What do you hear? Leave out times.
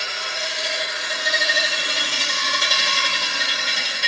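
16-inch DeWalt radial arm saw running: motor and blade giving a loud, steady whine.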